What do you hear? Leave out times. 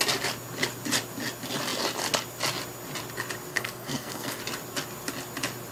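Unpopped popcorn kernels in oil being stirred with a plastic rice paddle in a non-stick cooker pot, rattling and scraping in irregular clicks and rustles, before any popping has begun.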